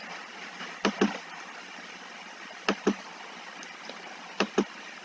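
Computer mouse clicking: four pairs of quick, sharp clicks spaced one to two seconds apart, over near silence.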